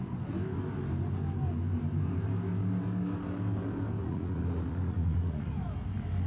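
Monster truck engine running hard with a deep, steady note.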